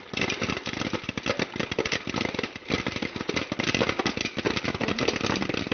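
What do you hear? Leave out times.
Stovetop popcorn popping: a dense, rapid run of pops and crackles.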